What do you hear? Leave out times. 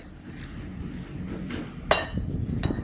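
Steel trampoline frame tubes knocking and clinking together.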